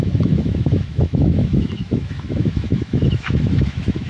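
Wind buffeting the phone's microphone outdoors: an uneven low rumble that gusts and flutters, with a few faint high chirps over it.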